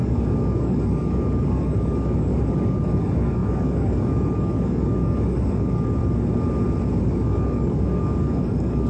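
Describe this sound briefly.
Steady cabin roar inside a Bombardier CRJ-900 regional jet in flight: rushing airflow and its rear-mounted General Electric CF34 turbofans. A thin steady whine runs over the deep roar.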